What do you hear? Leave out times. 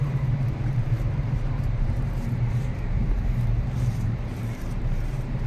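Steady low machine drone with a constant deep hum under a wash of noise, echoing in an underground bus station.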